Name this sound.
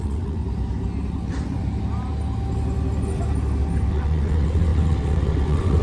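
car engine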